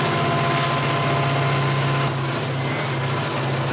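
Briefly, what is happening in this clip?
Two CC 205 diesel-electric locomotives hauling a long coal train, their engines running with a steady low drone, with thin steady high-pitched tones over it. It grows louder as the train approaches and passes close by.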